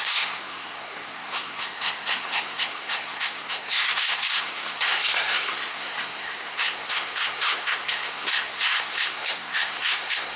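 Foam sponge brush scrubbing a wet coffee grunge mixture onto a painted fabric candy corn. The quick, faint rubbing strokes come about three a second, with a short pause about half a second in.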